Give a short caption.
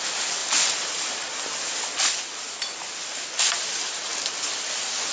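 Footsteps through tall grass.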